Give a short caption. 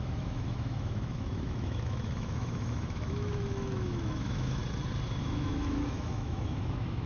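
Royal Enfield Scram 411 motorcycles' single-cylinder engines running steadily as the group rides off.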